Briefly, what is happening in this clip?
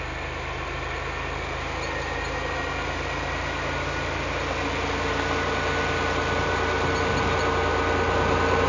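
PKP SU45 diesel locomotive approaching with its train of double-deck coaches. The engine rumble grows steadily louder as it nears.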